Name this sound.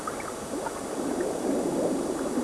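water bubbling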